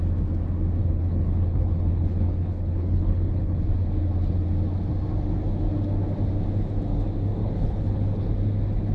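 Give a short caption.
Steady engine and road noise heard inside a moving vehicle's cabin.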